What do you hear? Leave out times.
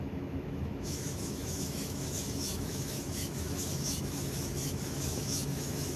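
Servo motors of a small 3D-printed quadruped robot dog whirring in fast pulsing bursts as its legs step.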